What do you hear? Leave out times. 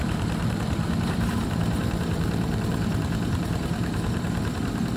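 Single-cylinder Yanmar diesel engine of a Quick G1000 walking tractor running steadily with a rapid, even beat.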